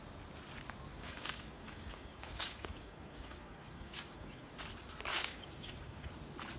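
A steady, high-pitched drone of insects, with footsteps on dry fallen leaves crackling about once a second.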